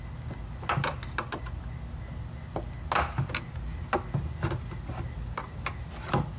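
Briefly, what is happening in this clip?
Screwdriver prying at the plastic retaining clip of a 2003 Ford Focus coolant reservoir: a string of irregular sharp clicks and knocks of metal on plastic, about a dozen.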